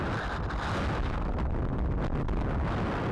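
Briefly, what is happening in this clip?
Loud rush of air over the rocket's onboard camera microphone as it climbs.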